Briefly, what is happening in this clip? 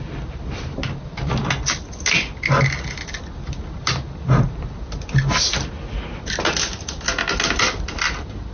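Plastic housing of a LAUNCH X431 PRO3S+ scan tablet being handled and pried apart with a plastic pick.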